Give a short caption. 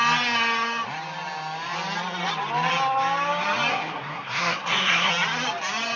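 Several 1:5 scale Losi RC race cars' engines revving up and down as they lap. Their pitches rise and fall and overlap continuously.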